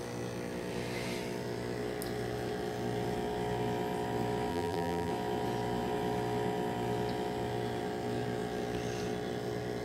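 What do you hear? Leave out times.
Aquarium air pump humming steadily, a low electrical mains hum.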